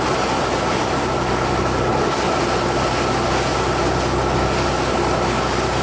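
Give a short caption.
A boat's engine running steadily underway, with a constant high whine over the wash of sea water and wind.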